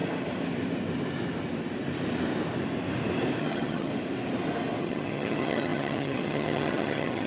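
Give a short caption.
Freight train rolling steadily past at close range: a continuous rumble of steel wheels on rail, with wheel clatter and a little wheel squeal.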